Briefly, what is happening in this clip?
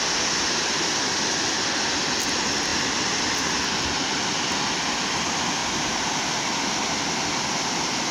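Waterfall cascading down sloping bare rock into a pool: a steady, unbroken rush of water.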